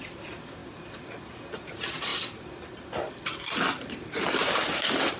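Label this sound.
potato chip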